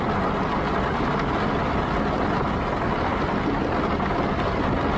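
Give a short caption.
Steady city street noise in the rain.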